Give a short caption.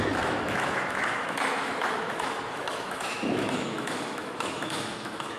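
Table tennis balls clicking on tables and bats, many sharp irregular clicks throughout.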